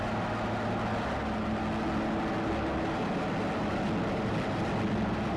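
HH-3F Pelican search-and-rescue helicopter flying past low, its rotor and turbine engines making loud, steady noise with a slight shift in tone about three seconds in.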